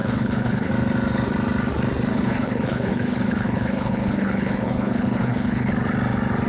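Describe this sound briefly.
Riding lawn mower engine running steadily as the mower is driven through shallow creek water.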